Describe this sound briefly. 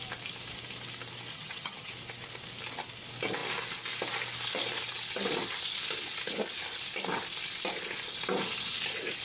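Meat sizzling in oil in a large aluminium wok.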